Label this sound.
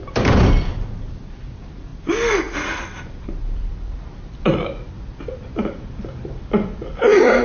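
crying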